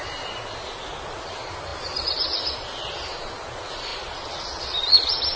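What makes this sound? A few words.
outdoor ambience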